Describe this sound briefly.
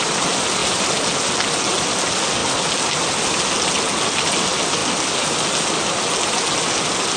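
Heavy rain falling steadily: an even hiss of downpour with a fine patter of drops, unchanging in strength.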